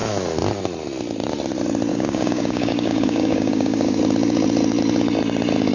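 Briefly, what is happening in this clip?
IBEA 3900 HD 38 cc two-stroke pruning chainsaw held at full throttle through a cut in a log.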